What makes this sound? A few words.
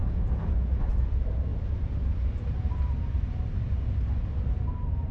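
wind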